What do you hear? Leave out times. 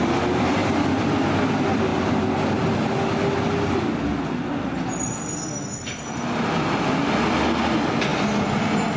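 McNeilus ZR side-loader garbage truck's natural-gas engine revved hard over and over, its pitch rising and falling, while the automated arm works.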